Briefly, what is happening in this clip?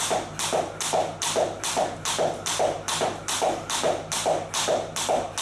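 Jump rope skipping at a steady pace.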